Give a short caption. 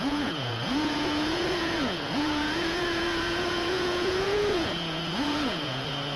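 The SH PT21-P3 3.48 cc nitro glow engine of a 1/8-scale RC buggy, revving up and easing off again and again.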